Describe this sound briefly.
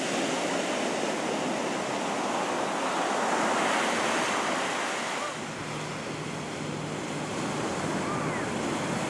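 Ocean surf: waves breaking and washing in.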